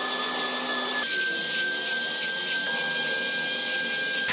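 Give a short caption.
Handheld rotary engraving tool running with a steady high whine as its bit cuts tread grooves into a wooden wheel.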